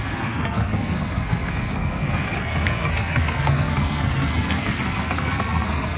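Push broom spreading wet asphalt mastic patch back and forth over cracked pavement, a steady scraping swish, with a low rumble of wind on the microphone underneath.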